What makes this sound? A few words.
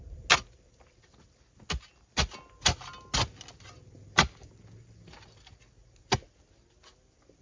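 wood knocking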